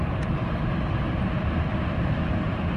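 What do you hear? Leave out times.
Jet airliner engines running.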